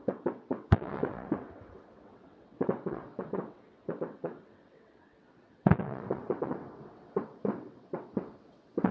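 Aerial fireworks going off: a sharp bang about half a second in and another about five and a half seconds in, each followed by a run of rapid crackling pops, with more clusters of pops in between.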